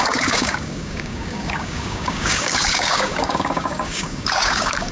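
A hooked bass splashing and thrashing at the water's surface beside a small boat while it fights the line. The splashing comes in three bursts: at the start, about three seconds in, and again near the end.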